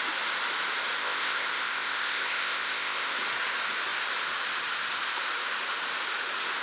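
Steady rush of running water, an even hiss with no separate splashes or changes.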